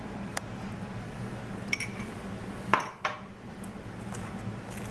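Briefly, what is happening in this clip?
Metal spoon clinking against a ceramic plate as dressing is spooned over a chicken skewer: several sharp separate clinks.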